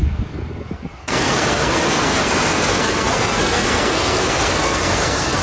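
Strong sea wind rushing over the microphone, cutting in abruptly about a second in and then holding steady; before it, only a low muffled rumble.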